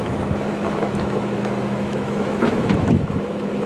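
Engine of a lifted off-road 4x4 running steadily at low revs as it crawls its tire against a boulder, with a few short crunches of tire on rock and gravel about two and a half to three seconds in.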